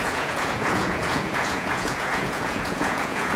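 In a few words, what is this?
applause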